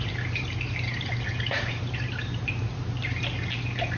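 Water splashing and dripping in a sink basin as a puppy is washed by hand: small irregular splashes, with a sharper splash a little under two seconds in and another near the end. A low steady hum runs underneath.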